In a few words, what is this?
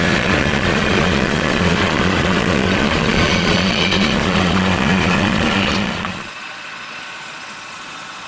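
car engine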